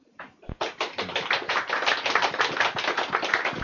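Audience applause starting about a second in, a steady patter of hand claps with separate claps still distinct.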